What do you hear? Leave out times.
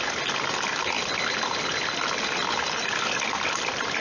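Small hillside stream trickling and pouring over rocks, a steady continuous water sound.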